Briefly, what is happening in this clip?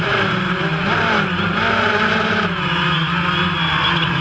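DJI Phantom quadcopter's motors and propellers whining, heard from the GoPro on board, rising and falling in pitch as it manoeuvres.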